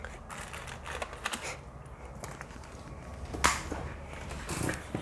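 Small plastic clicks and snaps from a cheap no-brand car cigarette-lighter charger adapter being taken apart by hand, with one sharper crack about three and a half seconds in.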